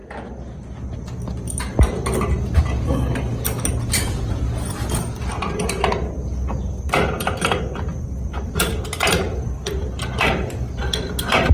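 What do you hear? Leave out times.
Hammer blows and metal knocks as a J-hook for a ceiling fan is nailed to a wooden roof beam. The blows come irregularly, singly and in short runs, two of them much louder, over a faint steady hum.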